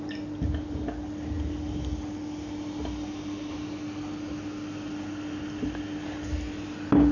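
Coca-Cola poured from a can over ice into a glass mug, a faint steady fizzing pour. Near the end, a single sharp knock.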